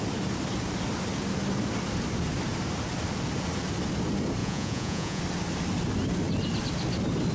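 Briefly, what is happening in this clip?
Mark VII ChoiceWash XT automatic car wash running: a steady hiss of water spraying in the wash bay over a low machine hum.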